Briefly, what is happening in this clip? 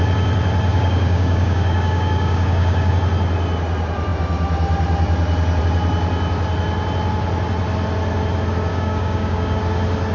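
Reading & Northern GP39RN 2,500 hp diesel locomotive running, a steady deep engine rumble with several whining tones above it that drift slowly in pitch.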